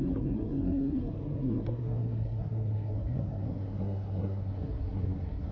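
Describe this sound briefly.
Boat motor running steadily and loudly.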